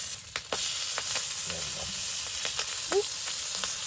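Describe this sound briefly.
Food sizzling in a frying pan, a steady hiss, with a few light knocks of a utensil.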